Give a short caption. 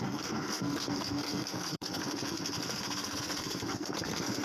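Sewing machine stitching a leather sandal sole, running with a fast, even rattle of needle strokes.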